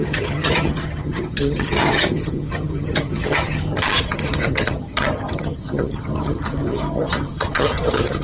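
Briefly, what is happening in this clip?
Irregular small clicks and taps of a metal CPU cooler backing plate and its mounting hardware being handled and fitted around an LGA 1700 motherboard socket, over a faint low hum.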